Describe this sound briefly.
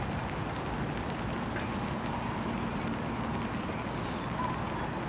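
Distant CN diesel freight locomotives running with a steady low rumble, under a constant wash of wet-weather noise.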